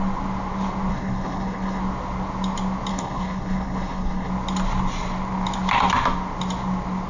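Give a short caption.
Scattered computer keyboard and mouse clicks.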